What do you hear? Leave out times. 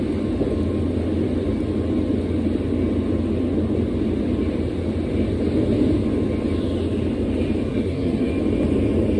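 An N700A-series Shinkansen running at high speed, heard inside the car through a phone pressed against the window glass: a steady, loud, low rumble.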